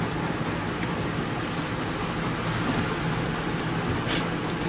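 Fingers pressing and mixing ghee into soft rice on a steel plate, giving faint, soft squishing ticks over a steady background hiss.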